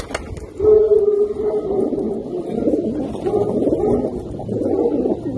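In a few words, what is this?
pigeon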